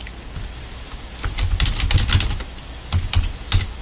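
Typing on a computer keyboard: a quick run of keystrokes about one and a half seconds in, then a few more keystrokes near the end.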